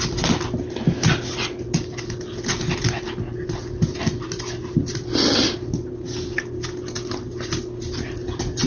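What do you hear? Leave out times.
Two small dogs play-fighting on a hard floor: claws clicking and skittering, scuffling and panting.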